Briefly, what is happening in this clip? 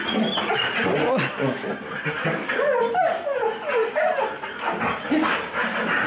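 Australian Shepherds whining and crying in excitement, a run of short cries that bend up and down in pitch.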